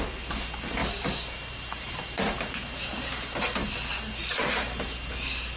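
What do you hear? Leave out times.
Hard plastic Play-Doh press knocking and clacking against a plastic play-kitchen counter as it is pushed down, in a handful of separate knocks.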